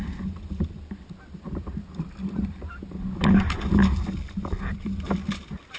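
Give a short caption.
Paddling sounds on a stand-up paddleboard: water sloshing and splashing around the board with many irregular knocks of the paddle and feet against the board.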